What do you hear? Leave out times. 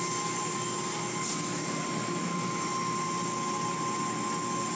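Automatic car wash heard from inside the car: water jets and cloth brushes spraying and scrubbing over the windshield and body.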